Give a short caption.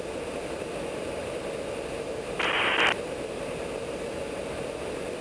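Steady drone of aircraft cabin and airflow noise inside a KC-135 tanker's boom operator pod during air refueling.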